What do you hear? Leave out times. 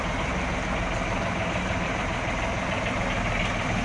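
Outrigger fishing boat's engine running steadily at low speed.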